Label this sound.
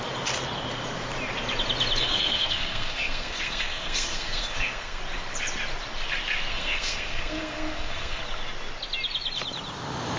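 gas burner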